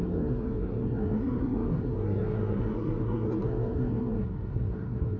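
Lexus RC F's 5.0 L V8 under acceleration, heard inside the cabin: its pitch rises steadily for about four and a half seconds, then drops suddenly and runs on at a lower, steady pitch.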